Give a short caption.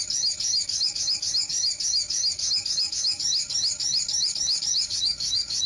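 A sogok ontong bird's call from a lure and tutor recording.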